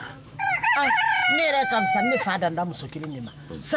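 A rooster crowing once, a single long call of about two seconds that starts about half a second in and falls away at the end, over a woman talking.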